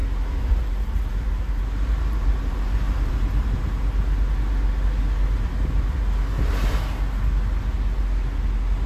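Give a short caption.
Steady low rumble of engine and tyre noise heard inside a moving vehicle's cabin.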